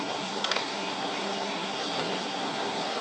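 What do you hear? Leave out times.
Metal-on-metal clanks and knocks as steel clamps and a workpiece are set up on a milling machine table.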